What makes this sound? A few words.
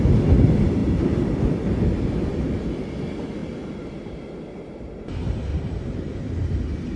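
train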